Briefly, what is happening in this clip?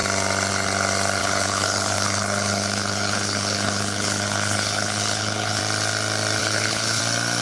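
Portable fire pump engine running at high revs.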